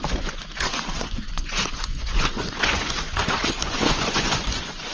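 Dry forest leaf litter crackling and rustling without a break, a dense run of small crisp ticks.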